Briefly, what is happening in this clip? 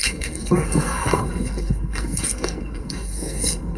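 People eating: chewing and mouth sounds with a few short clicks and taps scattered through, over a low steady hum.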